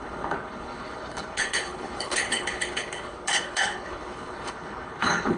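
A bowl of ground coffee being tipped and tapped out into a cheesecloth-lined bowl: a string of light clinks and taps about one and a half to three and a half seconds in, then one louder knock near the end.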